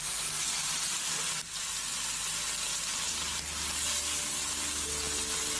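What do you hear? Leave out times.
Seasoned chub pieces frying in hot oil in a pan, a steady dense sizzle as more pieces are laid in.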